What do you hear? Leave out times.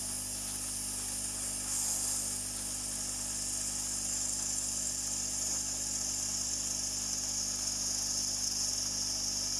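Aoyue 968A+ hot air rework gun blowing onto a melting ice cube.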